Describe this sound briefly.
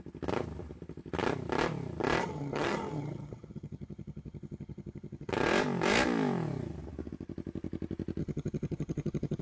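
Yamaha YZF-R3's parallel-twin engine breathing through a Spark full titanium exhaust system.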